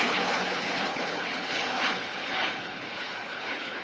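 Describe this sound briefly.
Jet noise of an Airbus A321neo with Pratt & Whitney PW1100G geared turbofans passing the airfield.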